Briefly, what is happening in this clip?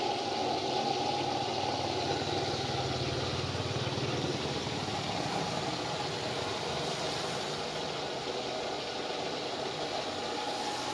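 Homemade blowerless used-oil stove burning a drip of waste oil and water.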